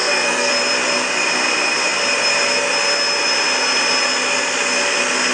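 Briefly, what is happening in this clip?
Dyson DC65 Ball Animal bagless upright vacuum cleaner, fitted with a Panasonic blower motor, running continuously while it is pushed back and forth over carpet: a steady rush of air with a high whine on top.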